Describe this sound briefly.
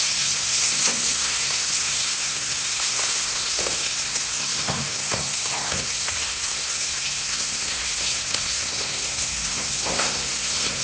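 Fish frying in chilli and lemongrass spice paste in a wok: a steady sizzle with scattered small crackles, while a spatula stirs the fish through the paste.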